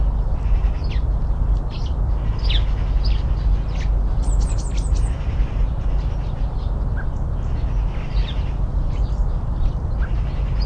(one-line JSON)
{"title": "Visitor Centre, Cliff Ln, Bridlington, UK - tree sparrow soundscape ...", "date": "2019-12-13 07:50:00", "description": "tree sparrow soundscape ... SASS ... flock of birds in bushes near the reception area of RSPB Bempton Cliffs ... upto 40 birds at any one time ... bird calls from ... jackdaw ... blackbird ... crow ... herring gull ... goldfinch ... robin ... blue tit ... magpie ... pheasant ... dunnock ... pied wagtail ...", "latitude": "54.15", "longitude": "-0.17", "altitude": "92", "timezone": "Europe/London"}